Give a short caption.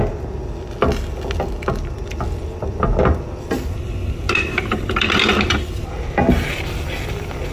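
A masher pressing and scraping canned beans in a stainless steel skillet, with soft knocks against the pan and a low sizzle as the beans heat.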